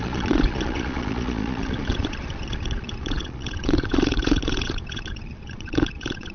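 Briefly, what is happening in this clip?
Bicycle rattling and bumping over a rough lane, with a low rumble on the camera microphone.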